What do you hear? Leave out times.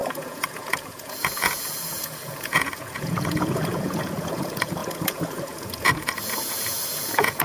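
Underwater sound.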